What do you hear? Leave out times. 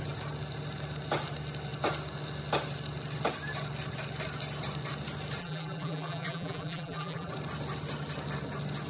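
Metal fabrication workshop noise.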